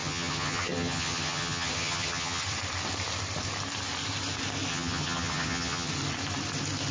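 Pieces of meat and chopped onion sizzling in oil in a frying pan, with small crackles throughout as a silicone spatula stirs them. A single knock comes about a second in.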